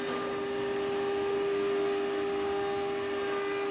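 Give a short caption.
Multi-spindle 4-axis CNC router with its spindles running at high speed, carving wood: a steady whine made of several held tones, some of which briefly drop out and come back.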